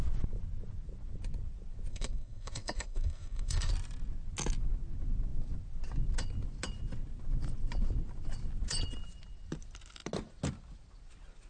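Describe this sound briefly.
Small ball-pein hammer tapping a steel hinge pin out of a Winegard antenna mast's metal base bracket. Scattered light metal taps.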